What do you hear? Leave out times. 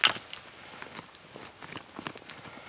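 Small stones clicking together and loose dirt scraping under a hand digging in a rocky soil pocket.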